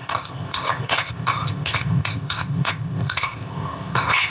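A spoon clinking and tapping repeatedly against a dish, irregular sharp clicks a few per second with a quick cluster near the end, as ginger-garlic paste is spooned onto marinating chicken. A low steady hum runs underneath.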